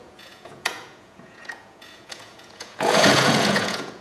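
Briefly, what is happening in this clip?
A sewing machine stitching a kurta collar, starting the topstitching along its edge.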